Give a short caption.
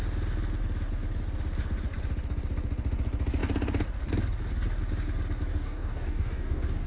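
Yamaha XT500 single-cylinder engine running steadily while riding, heard from the bike itself with heavy low rumble and road noise.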